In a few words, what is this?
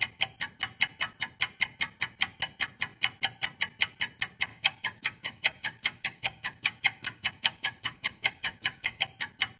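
ticking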